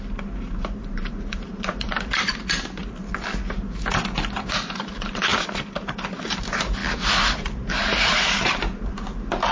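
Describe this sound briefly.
A cardboard paint-set box and its clear plastic tray of small dropper bottles being handled and opened, heard as a run of sharp clicks, taps and scrapes of cardboard and plastic.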